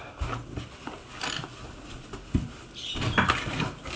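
Irregular short knocks, taps and scrapes of tools and materials being handled during shoe-repair work, clustering near the end.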